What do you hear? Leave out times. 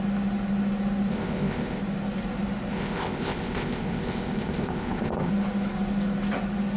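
A steady low machine hum, with scattered light clicks and knocks now and then.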